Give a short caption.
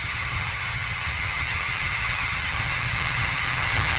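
Wind rushing over a GoPro HD camera and mountain-bike tyres rolling fast on asphalt during a road descent, growing slightly louder, with a few sharp knocks from the bike over bumps.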